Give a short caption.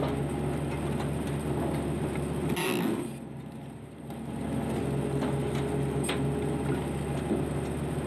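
Vertical band saw cutting firewood logs, its steady machine hum running throughout.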